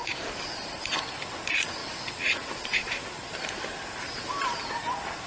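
Footsteps on a concrete path at a walking pace, over quiet outdoor ambience, with a single short bird call late on.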